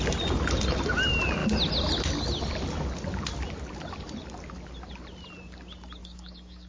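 Shallow seawater lapping and trickling over rocks and seaweed, with small clicks and splashes and a few brief bird chirps. It fades out over several seconds, leaving near silence with a faint steady hum.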